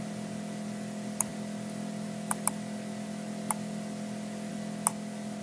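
Computer mouse clicking: a single click about one and a half seconds in, a quick double click a second later, then two more single clicks, over a steady low hum.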